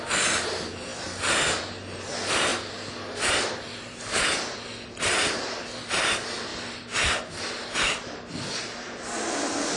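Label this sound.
breathing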